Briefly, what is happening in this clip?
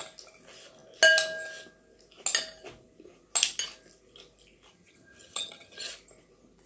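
Close-up eating: a metal spoon clinking and scraping against a glass bowl, with chewing and mouth sounds as chana chatpate is eaten. The clinks come irregularly, some ringing briefly.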